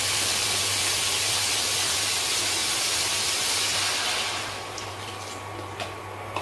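Meat and vegetables sizzling in a hot wok. About four and a half seconds in, the sizzle dies down sharply as broth is poured in, and a few light clicks follow.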